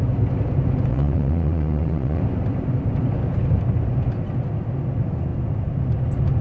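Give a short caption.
Road noise and a truck's diesel engine heard from inside the cab, a steady low rumble.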